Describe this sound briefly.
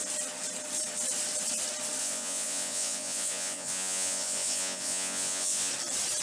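Dyson Ball Animal 3 upright vacuum running with a steady whine and hiss over low-pile carpet.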